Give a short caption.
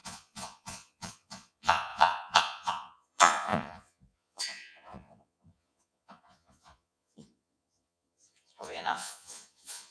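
Knife chopping red bunching onion on a wooden cutting board.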